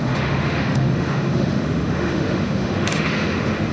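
A faint, steady low engine drone, with a light click about three seconds in.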